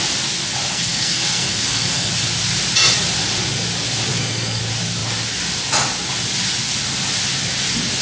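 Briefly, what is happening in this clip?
Steady background hiss with a few scattered light knocks and clicks.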